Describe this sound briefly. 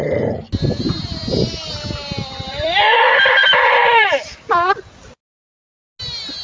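Goats and sheep bleating.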